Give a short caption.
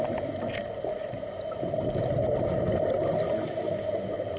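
Scuba diver breathing through a regulator underwater: a short hiss of inhalation.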